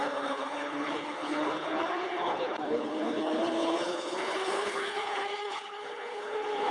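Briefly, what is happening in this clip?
Road-racing motorcycles accelerating hard out of a bend one after another, each engine revving up and rising in pitch through the gears.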